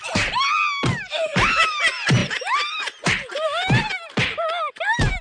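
A fight's blows landing as heavy punch thuds, about two a second, with a man crying and wailing in pain between and over them.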